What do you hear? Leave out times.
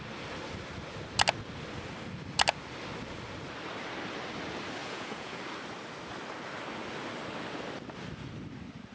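Surf breaking and washing up a sandy beach, a steady rush of noise with some wind on the microphone.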